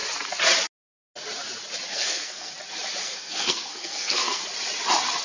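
Outdoor rustling noise that swells and fades. It cuts out completely for about half a second roughly a second in, and there is a single sharp click a little past the middle.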